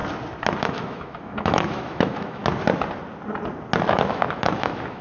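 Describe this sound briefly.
Aerial firework shells bursting one after another.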